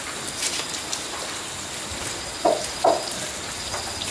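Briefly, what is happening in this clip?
Hammer blows on wood: a few scattered knocks.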